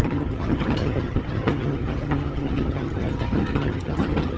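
Passenger coaches rolling past on the track, wheels clicking rhythmically over rail joints above a steady low rumble.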